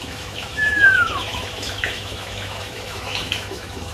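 Water sloshing and splashing as a hand scrubs the glass viewing window of a koi pond with a filter sponge. About a second in comes one short squeak that falls in pitch.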